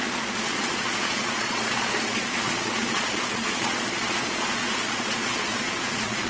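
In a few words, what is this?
water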